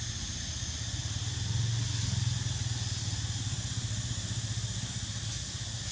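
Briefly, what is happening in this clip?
Steady outdoor ambience.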